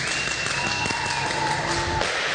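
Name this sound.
crowd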